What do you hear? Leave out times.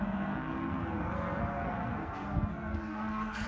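A herd of calves bawling, many long calls overlapping at once.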